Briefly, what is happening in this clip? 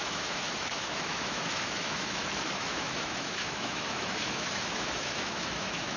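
Fast muddy floodwater rushing steadily down a paved street, a flash-flood torrent from heavy rain.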